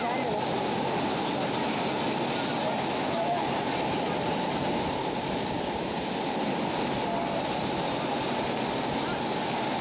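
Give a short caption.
Steady wash of ocean surf mixed with wind noise on the microphone, with people's voices here and there.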